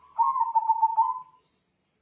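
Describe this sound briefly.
Local crossbred zebra dove (perkutut) cooing.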